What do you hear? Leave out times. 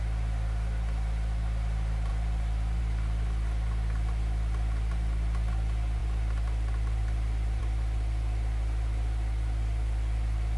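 Steady, loud low drone: a deep rumble with several held tones above it, unchanging throughout.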